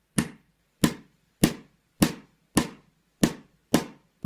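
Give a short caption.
A small hammer tapping the spine of a utility-knife blade held in a score line on a Master Lock 410 lockout padlock's hard plastic body, driving the blade in to split the casing.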